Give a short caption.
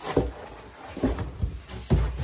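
Flaps of a large cardboard box being opened and folded back by hand: irregular thuds, scrapes and rustling of the cardboard.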